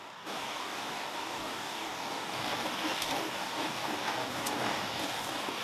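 Steady running water from a bamboo pipe splashing into a wooden trough, starting suddenly about half a second in, with a few light knocks as a round tray is handled and set on the trough.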